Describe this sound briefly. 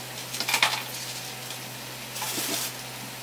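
Metal ladle clinking against a saucepan in irregular clusters of sharp clinks, over the bubbling of water at a rolling boil as shrimp are put in to cook.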